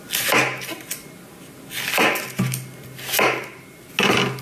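Chef's knife cutting through a red onion and striking the cutting board: four separate cuts, about a second apart.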